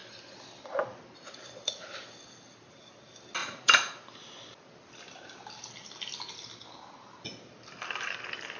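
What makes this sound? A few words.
glassware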